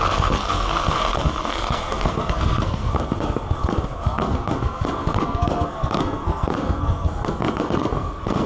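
A fireworks display of aerial shells and comets going off in a rapid run of bangs and crackles. The bangs come thicker and sharper from about two and a half seconds in.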